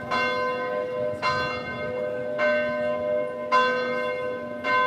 Mechelen, Belgique - Mechelen main square
Quiet discussions on the bar terraces, sun is shinning, very much wind, the bell is ringing twelve.